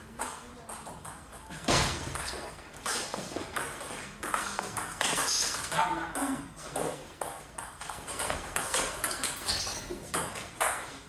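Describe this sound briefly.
Table tennis ball clicking back and forth as it strikes the rubber paddles and the table in rallies, with short gaps between points.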